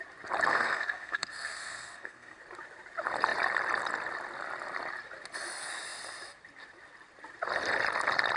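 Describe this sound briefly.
Scuba regulator breathing underwater.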